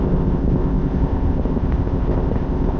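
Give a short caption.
A car driving at steady speed on a concrete road: an even, low rumble of tyre and road noise mixed with wind.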